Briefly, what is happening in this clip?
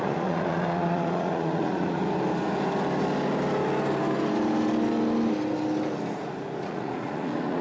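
Several racing semi-truck tractors' diesel engines running hard together. Their engine notes shift up and down in pitch as they accelerate and lift, with a couple of brief dips in loudness.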